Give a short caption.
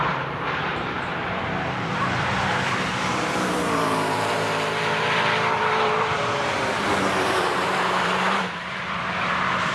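Cars driving past on a race track one after another, with continuous engine and tyre noise. Several times an engine's pitch climbs steadily as the car accelerates out of a corner.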